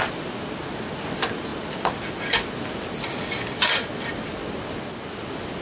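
A few light clicks and taps, then one louder knock about three and a half seconds in, as a fluted metal tart tin is lifted off cut pastry dough on a silicone baking mat and handled.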